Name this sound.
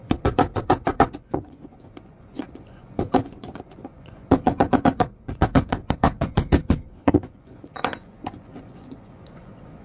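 rotary tool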